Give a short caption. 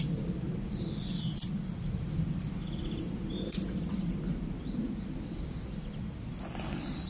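Three sharp clicks.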